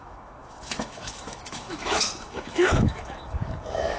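A bullmastiff and a French Bulldog puppy vocalizing at play: a high, rising yelp about two seconds in, then a louder, deeper grunt about three seconds in, with scattered light clicks of scuffling.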